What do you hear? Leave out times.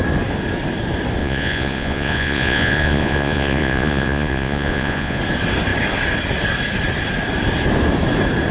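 General Electric F110 turbofan engines of Mitsubishi F-2 fighter jets running at taxi power: a steady high whine over a continuous low rumble, with wind buffeting the microphone.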